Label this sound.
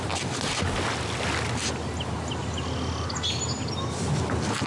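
skipping stone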